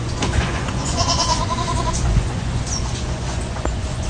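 A faint, quavering animal call, bleat-like, lasting about a second from about a second in, pulsing about eight times a second.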